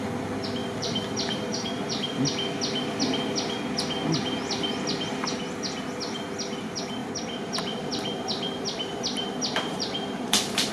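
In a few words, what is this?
bird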